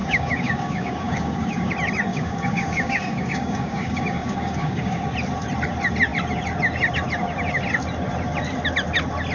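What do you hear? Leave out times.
A flock of about three-week-old broiler chickens peeping and chirping, many short high calls overlapping without a break, over a steady hum.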